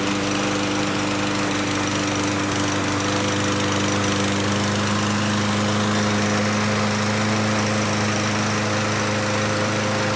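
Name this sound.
lawn mower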